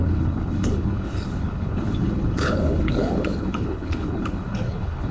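A person chewing a mouthful of pork and rice close to the microphone, with scattered sharp wet clicks from the mouth; the loudest click comes about two and a half seconds in.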